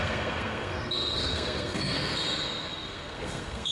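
Sports shoes squeaking sharply and repeatedly on a wooden sports-hall floor as futsal players turn and run, with a few thuds of the ball being kicked about half a second in, about one and a half seconds in, and near the end.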